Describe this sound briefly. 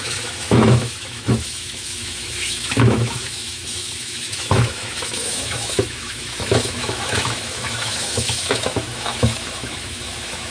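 Kitchen tap running into a stainless-steel sink, splashing over meat being rinsed and rubbed by hand in a metal pot, with a few sharp knocks.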